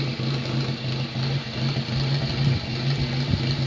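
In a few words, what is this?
engine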